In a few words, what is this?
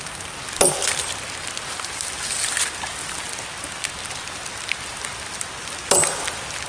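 machete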